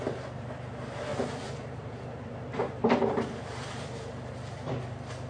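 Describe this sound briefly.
Cardboard box and its packing being rummaged through by hand: scattered rustles and a few sharp knocks.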